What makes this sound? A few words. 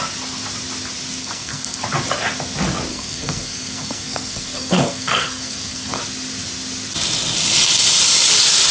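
frying pan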